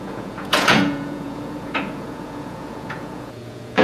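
Hamilton Beach microwave's push-button door release clicking, then the door latch letting go with a loud clack as the door pops open, followed by a couple of small clicks. Right at the end, a sharp loud thump.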